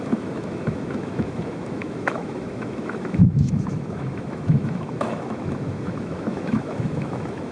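Kayak paddling through water scattered with small ice: irregular splashes and drips from the paddle strokes over a low wind rumble on the microphone, with one heavier low thump about three and a half seconds in.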